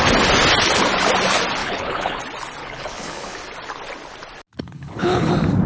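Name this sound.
water splash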